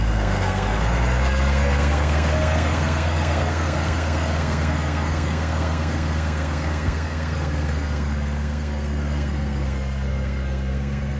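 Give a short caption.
Kubota L5018 compact tractor's diesel engine running.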